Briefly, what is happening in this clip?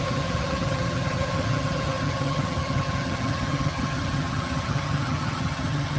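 A 2015 Arctic Cat Wildcat Trail's single-cylinder four-stroke engine idling steadily, with a rapid low thrum and a steady whine over it.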